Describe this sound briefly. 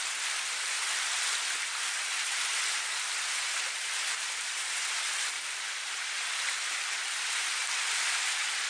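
Steady hiss of water noise, with no rhythm or separate strokes.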